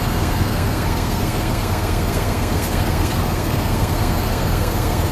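Mitsubishi Fuso city bus's diesel engine running steadily, a low hum with cabin noise, heard from inside the passenger cabin.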